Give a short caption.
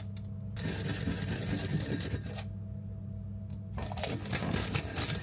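Upside-down ceramic mug swirled in quick circles over a hot cookie on a parchment-lined metal baking tray, its rim scraping and rattling fast in two spells.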